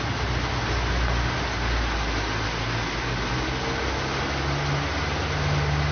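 Heavy tropical rain falling on garden foliage and the veranda roof, a steady dense hiss, with a low hum underneath.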